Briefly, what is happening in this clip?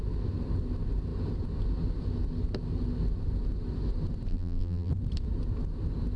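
Car road and engine noise heard from inside the cabin while driving, a steady low rumble.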